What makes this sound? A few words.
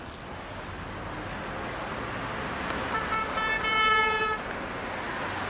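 car horn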